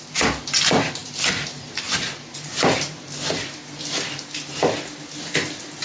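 Kitchen knife dicing tomato on a plastic cutting board: separate, irregular knocks of the blade striking the board, roughly half a second to two seconds apart.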